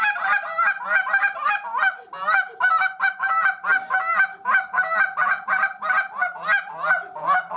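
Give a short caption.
Hand-held goose call blown in a contest routine.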